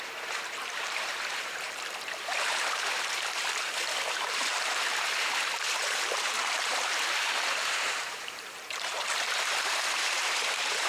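Steady rushing hiss of waterside ambience, swelling and easing. It steps up suddenly about two and a half seconds in and again about nine seconds in.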